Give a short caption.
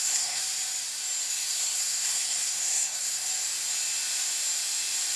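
Belt grinder running with a metal part pressed against its abrasive belt, grinding a small chamfer: a steady grinding hiss over the motor's low hum.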